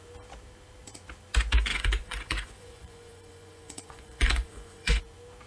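Computer keyboard keystrokes entering values: a quick cluster of key presses about one and a half seconds in, then two single presses near the end, with a faint steady hum underneath.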